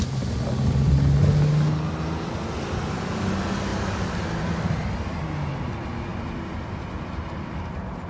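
Engine and road noise inside a moving car's cabin: a steady tyre rumble with the engine's low hum, loudest about one and a half seconds in.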